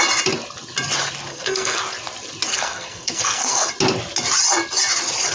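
Flat metal spatula stirring and scraping a thick potato, onion and tomato masala around a blackened iron kadai, the masala sizzling as it is sautéed down with a little water. The scrapes come irregularly, loudest near the end.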